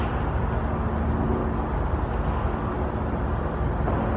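Steady outdoor background noise with a faint low hum running through it.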